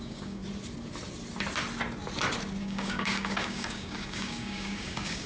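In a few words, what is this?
clicks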